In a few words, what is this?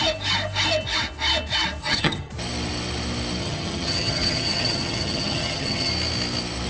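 hacksaw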